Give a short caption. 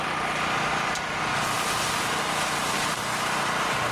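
A small engine running steadily.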